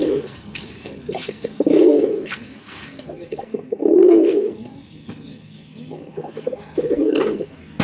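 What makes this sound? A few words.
pigeon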